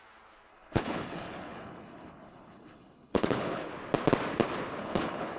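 Magellan firework rocket bursting: a single sharp bang about half a second in, then a quick volley of about eight sharp reports in small clusters over the next two seconds, each echoing away.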